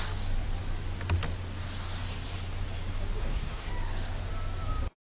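Background room tone with a steady low hum, and an insect chirping in quick, evenly spaced high pulses. There is a single click a little before one and a half seconds in, and the sound drops out completely for a moment near the end.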